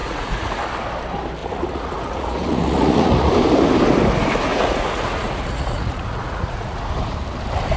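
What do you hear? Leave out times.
Sea waves surging and breaking over shoreline rocks.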